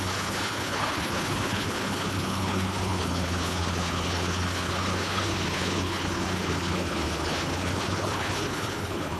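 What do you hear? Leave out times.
Caterpillar tracked excavator's diesel engine running steadily, swelling and easing in long stretches as it works, with a thin high whine that slowly rises and falls and a few faint knocks.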